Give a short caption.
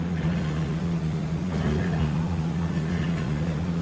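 Freemotion dual cable crossover machine working through slow chest-fly reps.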